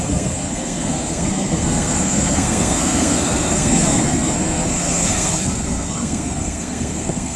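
Sea waves breaking against rocks on the shore and washing back in foam, a continuous rush of surf that swells a little about three and a half seconds in.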